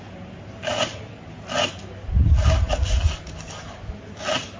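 Kitchen knife chopping on a wooden cutting board, one sharp knock about every second, with a quicker run of heavier chops and a deep thud about two and a half seconds in.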